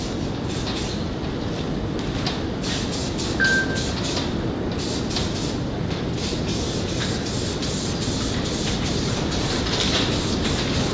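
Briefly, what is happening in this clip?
Aerosol spray paint can hissing in short repeated bursts.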